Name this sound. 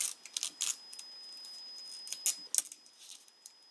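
sticky tape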